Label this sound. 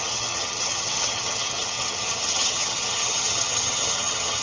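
welder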